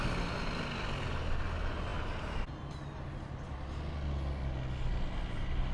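Diesel semi truck engine working hard under load while dragging a pulling sled, with a faint falling whistle. It cuts off abruptly about a third of the way in, and a quieter diesel semi engine runs in its place, slowly getting louder and rising in pitch near the end.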